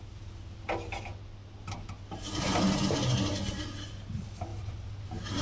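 The drum of a Samsung Eco Bubble washing machine turned by hand, with a rubbing, rustling scrape from inside the tub that swells about three seconds in and again near the end. It is the sign of a foreign object trapped in the tub and rubbing against the drum, as the repairman judges.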